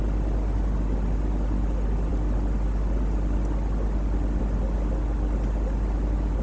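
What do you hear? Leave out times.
Steady low hum and hiss from a webcam's microphone, with a faint buzzing tone that comes and goes in short dashes.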